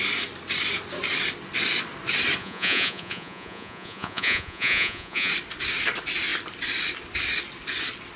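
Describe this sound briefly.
Sandpaper rubbing by hand over a plastic tool housing.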